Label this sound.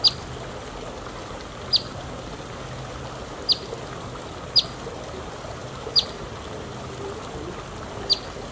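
eastern phoebe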